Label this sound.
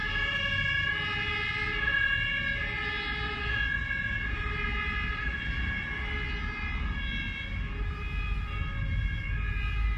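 fire engine siren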